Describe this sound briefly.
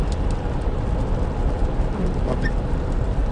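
Steady in-cabin road noise of a car driving at speed on a wet dual carriageway: a low, even rumble of tyres and engine, with a few faint ticks.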